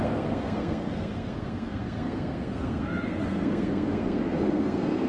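Steel inverted roller coaster train rumbling along its track out of view, growing louder in the second half as it comes nearer.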